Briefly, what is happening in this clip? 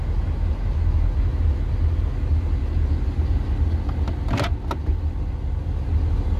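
Steady low rumble inside a 2018 Ford F-250 pickup's cabin.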